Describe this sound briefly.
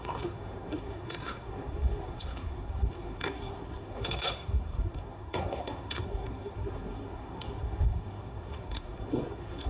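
Close-up eating of crusty bread: bites, crunching and chewing, irregular through the whole stretch.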